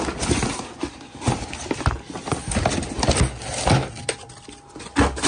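Cardboard packaging and a hard plastic case being handled and set down on a desk: an irregular run of knocks, thumps and rustling scrapes.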